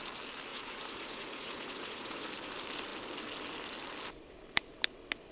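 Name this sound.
egg whisking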